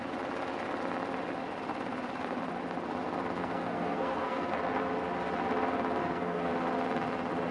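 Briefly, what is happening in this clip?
MH-60 Seahawk helicopter flying close by.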